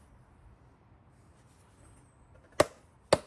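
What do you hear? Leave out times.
Mallet tapping a gearbox housing onto a Segway X2 to seat it on its locating studs.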